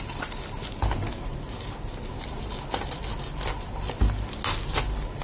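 Bubble wrap being handled and peeled off a small cardboard box, crinkling with scattered light crackles, a couple of soft low bumps and a sharp click a little before the end.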